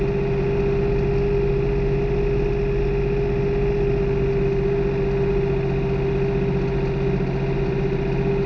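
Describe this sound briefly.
New Holland farm tractor's diesel engine running steadily during tillage, a constant drone with a steady whining tone over it and no change in speed.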